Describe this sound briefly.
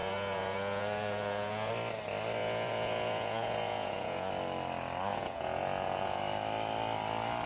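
Engine-driven home-built bandsaw mill sawing a teak log, with a steady engine note and the band blade running through the wood.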